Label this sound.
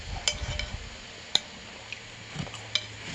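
spoon and bowl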